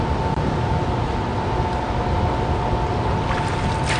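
Steady rush of flowing river water mixed with wind buffeting the microphone, with a brief high hiss about four seconds in.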